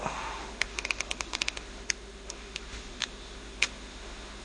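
Light clicks and taps of hand tools and metal parts being handled: a quick run of about eight clicks about a second in, then scattered single clicks, over a steady low hum.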